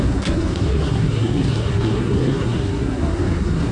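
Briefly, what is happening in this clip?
Wind buffeting the microphone in a woodland: a steady, uneven low rumble.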